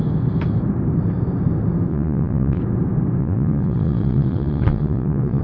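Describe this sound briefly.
Steady drone of a plane's cabin.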